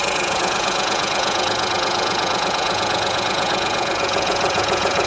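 Ford EcoSport's three-cylinder EcoBoost petrol engine idling rough and misfiring, shaking the whole car. The misfire comes from cylinder three, which has low compression.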